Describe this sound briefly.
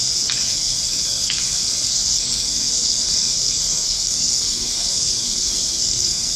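Steady high-pitched drone of insects.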